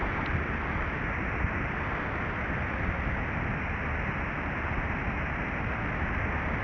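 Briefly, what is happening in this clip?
Steady wind noise rumbling and hissing on the small built-in microphone of hidden-camera sunglasses.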